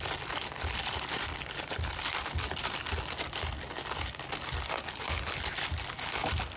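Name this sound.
plastic bag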